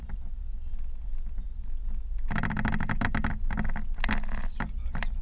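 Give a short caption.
Car driving on a rough gravel road: a constant low rumble of tyres on the dirt.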